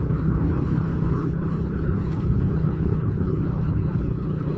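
Vehicle engine running steadily at cruising speed, heard from on board, with a constant low hum and road noise.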